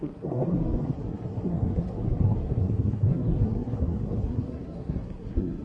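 Thunder rumbling over heavy rain. The rumble swells about half a second in and is loudest around the middle.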